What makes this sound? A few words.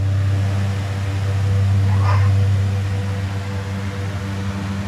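hum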